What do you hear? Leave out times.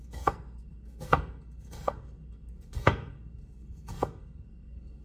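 Chef's knife chopping an onion on a wooden cutting board.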